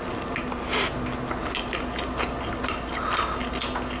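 A person chewing a mouthful of waffle, a run of sharp wet mouth clicks and smacks over a steady low hum.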